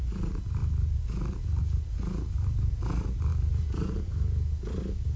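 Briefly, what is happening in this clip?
Tabby cat purring steadily while being stroked.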